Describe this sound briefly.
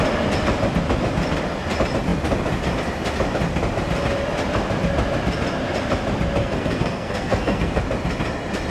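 Electric train passing on rails, with wheels clicking steadily over rail joints.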